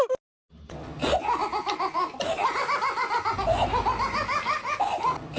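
Half a second of sliding, rising-and-falling whoops that cut off, then after a short gap a long run of fast laughter, rapid short 'ha' sounds with only brief breaks.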